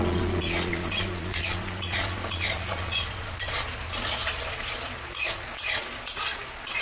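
A flat spatula stirring and scraping mashkolai (urad) dal bori as they fry in hot oil with panch phoron in a large metal kadai. Repeated short scrapes and clicks of the spatula on the pan sound over the sizzle of the oil while the bori brown.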